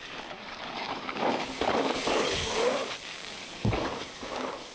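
Mountain bike riding past on a loose dirt trail: tyres rolling and scrabbling through the dirt, louder as it passes, with a single thud just before four seconds in.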